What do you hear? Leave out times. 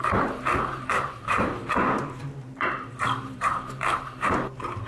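Chef's knife chopping fresh parsley on a wooden cutting board.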